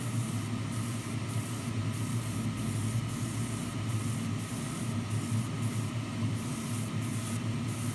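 Airbrush spraying thin black base coat at low pressure: a steady hiss broken by brief pauses as the spray is let off between short mist-coat passes. A steady low hum runs underneath.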